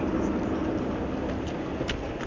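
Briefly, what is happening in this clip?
Street din of idling cars with low rumble and indistinct voices of a crowd.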